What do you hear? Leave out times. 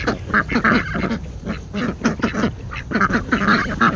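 A flock of ducks quacking, many short calls in quick runs.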